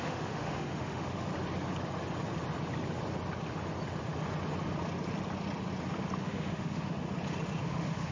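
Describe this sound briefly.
Shallow, fast river current rushing over stones and gravel: a loud, steady rush of water.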